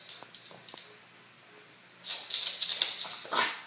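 A Maltipoo's claws clicking and scuffling on a hardwood floor as it scampers about. There are a few light ticks in the first second, then a louder stretch of scuffling from about two seconds in until shortly before the end.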